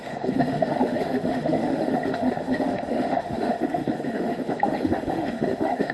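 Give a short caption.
Scuba regulator breathing heard underwater.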